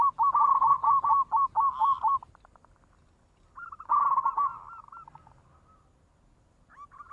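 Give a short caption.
Zebra dove (local perkutut) cooing in its 'khong' voice: about seven phrases in turn, each a quick run of rapid trilled notes that swells to a louder, fuller rolling coo, with short pauses between.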